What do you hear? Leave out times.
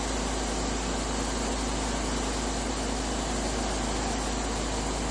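Steady drone of a paint spray booth's air handling with a constant low hum, under the even hiss of a compressed-air spray gun laying clear coat on alloy wheels.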